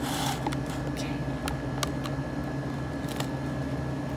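Scattered light clicks and a brief rustle of a plastic glove handling a plastic tub of honeycomb, over a steady low hum.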